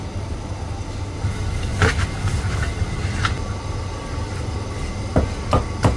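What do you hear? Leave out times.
Heavy Chinese cleaver chopping char siu (barbecued pork) on a thick round wooden chopping block. A few scattered chops come first.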